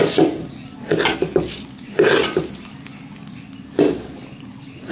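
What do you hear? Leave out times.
Metal spoon scraping and knocking against a metal pot while stirring rice being fried in oil, the grains rustling with each stroke.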